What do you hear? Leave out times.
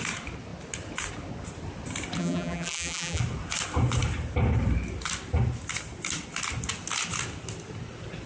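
Plastic clicks of a stickerless 3x3 puzzle cube's layers being turned by hand.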